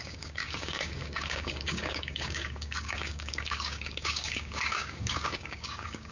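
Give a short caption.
Siberian husky chewing and crunching a raw chicken leg quarter.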